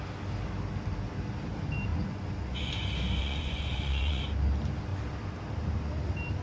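Operating-room monitor beeps: a long high beep of about a second and a half that repeats every four to five seconds, with short faint blips about every one and a half seconds in between, over a low steady hum.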